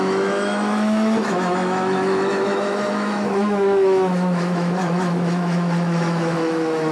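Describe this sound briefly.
Renault Clio 3 Cup's two-litre four-cylinder engine, heard from inside the cabin at speed.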